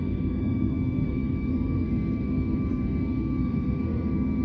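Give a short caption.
Steady in-cabin noise of a Boeing 737 MAX 9 in flight: the CFM LEAP-1B turbofan engines and airflow make a constant low rush, with a steady low hum and fainter high whines on top.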